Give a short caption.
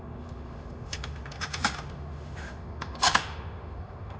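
Small steel valve cover bolts clicking and clinking as they are handled and set into the bolt holes of an aluminium Mazda Miata valve cover: several separate light clicks.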